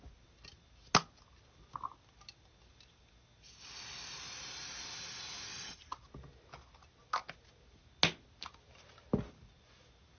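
Spraynbond Pattern and Stencil temporary adhesive spray hissing in one steady burst of about two seconds, with sharp clicks and taps of handling before and after it.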